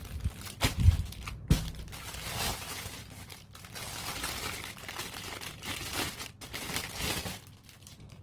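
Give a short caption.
Product packaging crinkling and rustling as items are unwrapped and handled, in irregular bursts with a couple of short pauses and occasional soft knocks.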